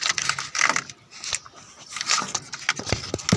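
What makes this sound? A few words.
handling noise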